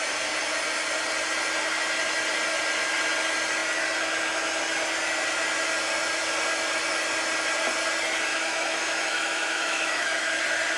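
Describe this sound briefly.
Small handheld craft heat tool running steadily, blowing hot air to dry wet paint on a craft ornament; an even whooshing blow with a steady hum under it.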